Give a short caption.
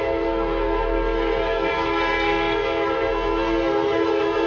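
Diesel freight locomotive EMDX 7211's multi-chime air horn blowing, held as one long unbroken chord of several notes at once, with the locomotive's low rumble beneath.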